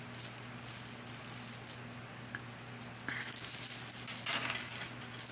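Necklace chains and beads being handled and pulled apart, faint clicking and rattling that picks up about three seconds in, over a steady low hum.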